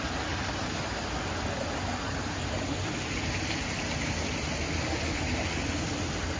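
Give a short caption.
Steady rush of shallow water flowing along a narrow lined drainage channel, with a steady low rumble underneath.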